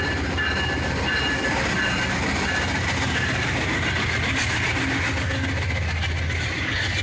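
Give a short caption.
Amtrak GE P42DC Genesis diesel locomotive pulling out and passing close by.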